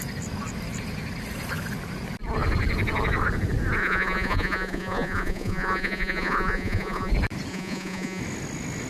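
Frogs croaking: a chorus of rapidly pulsed, rattling calls over a low rumble, cutting in sharply about two seconds in and cutting off about five seconds later. Before and after, only a faint steady outdoor background.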